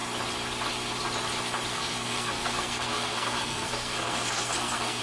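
Aquarium powerhead with a venturi air intake running, drawing in air and spraying fine bubbles into the tank: a steady fizzing hiss with faint crackles over a low, even motor hum.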